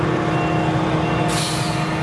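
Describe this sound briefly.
Claas Jaguar 970 forage harvester with its MAN V8 engine running under load while chopping sorghum: a steady drone with a constant held tone.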